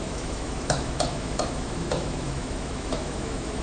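Several faint, scattered taps and clicks of a pen on a writing board as a word is written.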